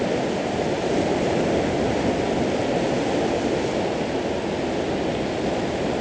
sound of the waves, At the seaside
Zoom H2n MS+XY
Taitung County, Taiwan, 8 September 2014